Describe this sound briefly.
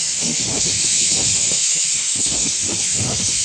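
Sheets of thin lake ice pushed onto a pebble shore, breaking into needle-like shards that crackle and tinkle against each other as a continuous high hiss. An uneven low rumble runs underneath.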